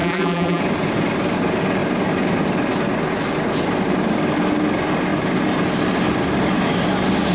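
Scania OmniLink single-deck bus's diesel engine idling steadily, heard from inside the cabin, with a few short hisses in the first half.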